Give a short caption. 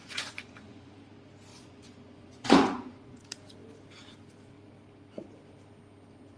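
Honeycomb paperboard handled and folded along its V-grooves: a few short scrapes and taps of cardboard.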